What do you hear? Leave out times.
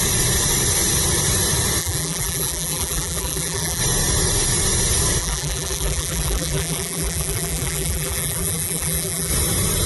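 Steady rushing hiss of a military transport aircraft's turbine running on the ground.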